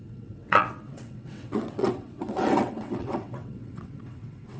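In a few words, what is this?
hand tools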